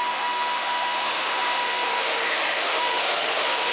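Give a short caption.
KiHa 110 series diesel railcar departing and passing close by at low speed: a steady rushing drone of the underfloor engines and running gear with a thin steady whine.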